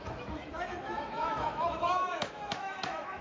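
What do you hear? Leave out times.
Shouting voices around a kickboxing ring.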